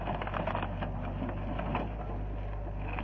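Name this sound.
excavator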